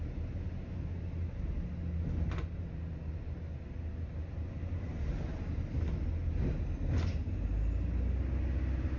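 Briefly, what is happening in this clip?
A bus engine and drivetrain running as the bus drives, heard from inside the passenger saloon.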